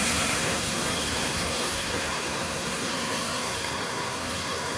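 A small vehicle engine running steadily as it drives through floodwater, over a constant rushing hiss of water churned up on the flooded road; the engine tone fades a little.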